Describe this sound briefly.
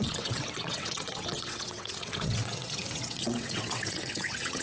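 Kitchen tap running into a stainless steel bowl while hands swish and rub lettuce leaves and a cucumber in the water, with a few sharper splashes.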